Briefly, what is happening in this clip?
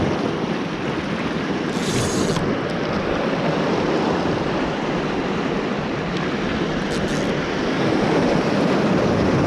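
Small waves washing and breaking over a rocky shore platform, with wind buffeting the microphone.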